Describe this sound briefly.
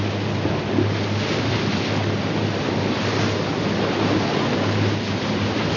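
Boat running on open sea: wind buffeting the microphone over the rush of water, with a steady low engine hum underneath.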